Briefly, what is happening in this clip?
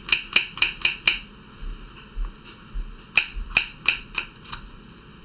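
Small paring knife chopping garlic cloves on a wooden cutting board.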